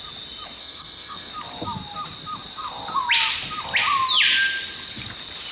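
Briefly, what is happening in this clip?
Night rainforest chorus: a steady, high insect drone of crickets.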